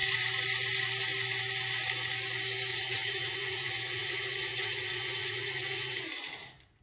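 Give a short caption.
Krups F203 electric coffee grinder's 200-watt motor spinning its stainless steel blade through coffee beans: a loud, steady whirring buzz that grows gradually quieter as the beans are ground down.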